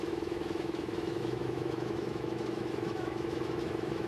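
Small engine of a miniature park-railway locomotive running steadily while pulling the train, with a rapid, even pulse.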